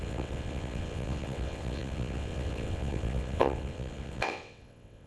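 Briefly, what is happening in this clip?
A few sharp knocks from a hammer and a wooden block set against the blade-bearing shaft of a Zamboni 546 ice resurfacer, as the part is pounded down.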